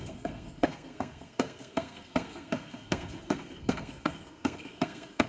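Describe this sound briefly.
Jhakri shaman's dhyangro frame drum beaten in a steady dance rhythm.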